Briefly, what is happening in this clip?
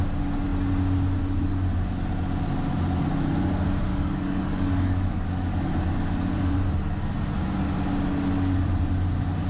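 CAT 615C elevator scraper's diesel engine running steadily under work, heard from inside the cab as a loud, even drone.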